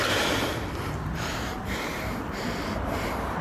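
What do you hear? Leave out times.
A man breathing hard close to the phone microphone, winded after a set of push-ups.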